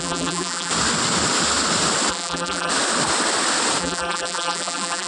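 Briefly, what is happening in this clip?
Garden fountain splashing: a steady, even rush of falling water.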